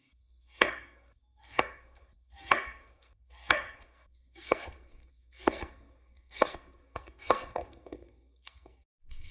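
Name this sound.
knife chopping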